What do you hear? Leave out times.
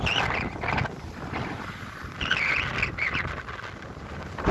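Wind buffeting the microphone in uneven gusts, over the hiss and scrape of sliding down a packed-snow track.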